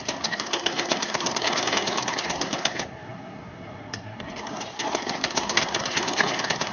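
RMI sewing machine stitching a straight seam through cotton fabric: a fast, even run of needle-and-mechanism clicks for about three seconds, a pause of about two seconds, then a second run that tails off just before the end.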